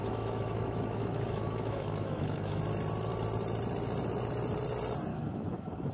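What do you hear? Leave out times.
Diesel tractor engines running under load as front-end loaders dig into and lift soil.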